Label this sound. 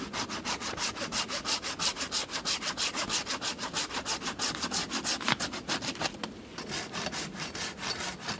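hand saw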